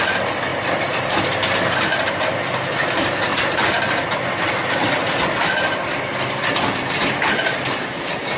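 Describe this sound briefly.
Paper plate making machinery running with a continuous, dense mechanical clatter.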